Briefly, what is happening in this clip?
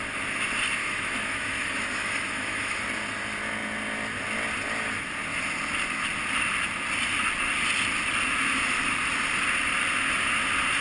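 KTM 990 Adventure's V-twin engine running as the bike rides along a dirt track, muffled under a steady rush of wind.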